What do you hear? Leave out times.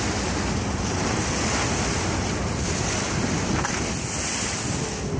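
Wind buffeting the microphone over choppy open water, a steady rushing noise.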